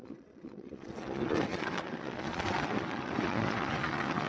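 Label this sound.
siren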